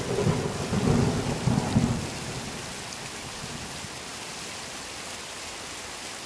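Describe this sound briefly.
Thunderstorm: heavy rain hissing steadily.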